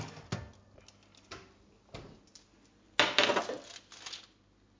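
Kitchenware being handled as the baked syrniki are taken out of the oven: a few separate knocks and clinks, then a louder clatter lasting about a second, a little after three seconds in.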